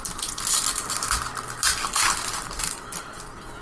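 Trading cards and foil pack wrappers being handled on a table: crinkling and rustling, with a few sharp clicks around the middle.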